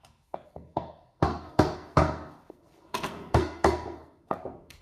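A run of about a dozen sharp knocks and taps, wood and clamp parts striking as bar clamps are fitted and tightened around a glued-up dovetailed wooden box; the knocks are loudest and come quickest in the middle.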